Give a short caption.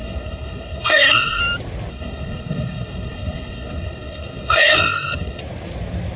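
Steady rain falling.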